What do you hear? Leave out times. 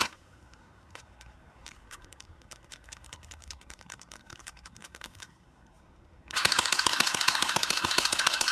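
Battery-powered HK MP7 airsoft replica firing full-auto bursts, a rapid even rattle.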